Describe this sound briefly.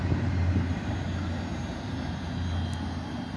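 Rolling noise of a double-stack intermodal freight train's last cars passing, a steady rumble that fades as the tail end moves away.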